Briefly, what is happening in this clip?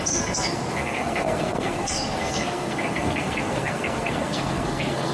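Great blue heron nestlings' rapid ticking begging chatter at the nest as the parent feeds them.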